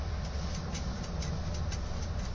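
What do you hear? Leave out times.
Steady airliner flight-deck noise, a loud low rumble of airflow and engines. Over it come three runs of quick clicks as a knob on the glareshield autopilot panel is turned.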